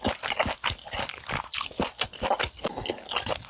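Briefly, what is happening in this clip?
Close-miked chewing of rice cake soup with dumplings, wet mouth sounds, with many sharp clicks of a wooden spoon against a glass bowl.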